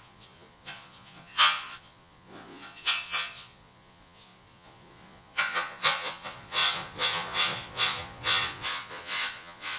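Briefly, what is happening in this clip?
Sharp clicks and clacks from hands working the parts of a motorcycle headlamp shell and its wiring. A few scattered clicks come first.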